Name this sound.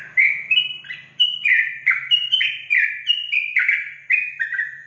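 bulbul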